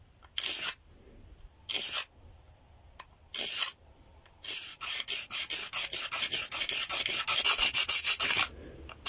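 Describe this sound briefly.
A stone flake scraping along an animal leg bone, shaving it down to shape a dagger blade.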